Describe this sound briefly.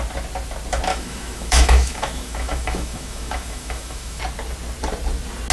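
Small clicks and ticks of a hex key working the pivot-ball adjusting screw of an RC buggy's front steering knuckle while the knuckle is moved by hand.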